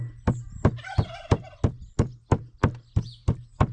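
Cleaver chopping raw meat on a wooden chopping board: sharp, even chops about three a second.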